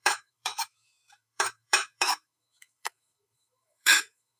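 A metal spoon clinking and scraping against steel cookware: about seven short, separate knocks spread out, as the spoon is used to add ginger-and-chilli paste to a pressure cooker.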